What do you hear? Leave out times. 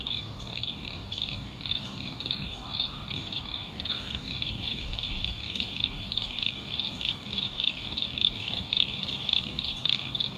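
Chorus of frogs calling.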